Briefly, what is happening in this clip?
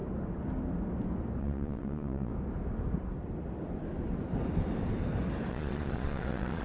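Outdoor street ambience: a low, steady rumble of distant traffic.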